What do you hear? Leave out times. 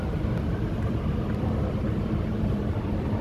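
Dubai Metro Alstom train pulling out of an underground station, heard from inside the car: a steady running rumble.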